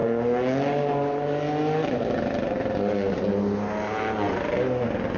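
Toyota Gazoo Racing rally car's engine under power. Its note rises for about two seconds, drops sharply at an upshift, then holds a lower, wavering note.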